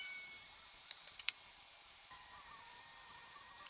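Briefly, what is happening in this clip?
Small metal tools clicking and tapping against a bare steel plate.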